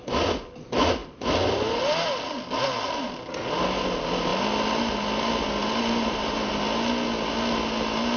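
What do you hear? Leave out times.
Countertop blender puréeing hot chili sauce.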